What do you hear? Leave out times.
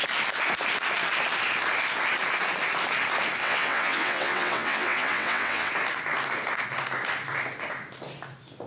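Audience applauding in a hall.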